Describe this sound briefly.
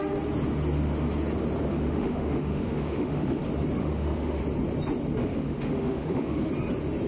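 Diesel locomotive hauling a passenger train.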